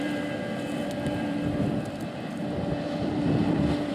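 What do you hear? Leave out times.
Deutz-Fahr 9340 TTV tractor's six-cylinder diesel engine running under load while pulling a 20-foot Maschio Gaspardo UFO high-speed disc through the soil.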